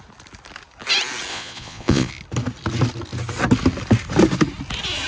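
Close handling noise at a wooden chicken coop: rustling, then a quick run of knocks and thumps on the boards.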